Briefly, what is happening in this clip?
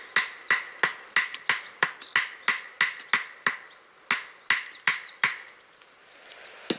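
Hammering on a wooden pole frame.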